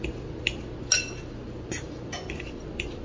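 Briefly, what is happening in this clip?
Metal fork tapping against a glass bowl while coating broccoli in breadcrumbs: a scatter of light ticks.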